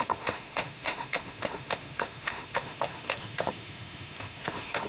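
A hand beating thick flour batter for jalebi in a stainless steel bowl: a quick run of sharp wet slaps, about three a second.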